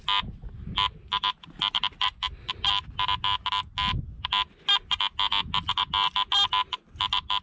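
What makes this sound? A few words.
metal detector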